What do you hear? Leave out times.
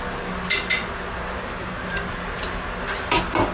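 Serving spoons clinking and knocking against stainless steel pots and a ceramic plate while food is dished up: about a dozen short, sharp clinks at uneven intervals, a few ringing briefly, over a faint steady hum.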